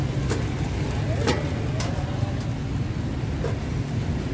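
Busy street ambience: a steady low rumble, likely passing motorbike traffic, with a few sharp clicks and clinks scattered through it.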